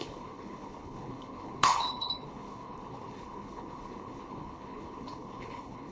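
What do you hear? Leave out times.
Plastic clicks and knocks of a white aroma diffuser's cover and water tank being handled.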